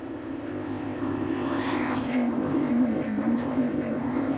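A BMW race car's engine approaching at speed, growing steadily louder as it nears. Its note drifts slightly lower in pitch as it comes.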